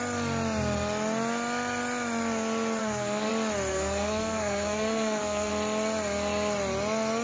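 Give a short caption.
Palm orbital sander running against a car's painted body panel, its motor whine dipping and rising as it is pressed and moved, over a steady rubbing hiss of the pad on the paint. It is scuffing the paint dull as prep before custom graphics are painted on.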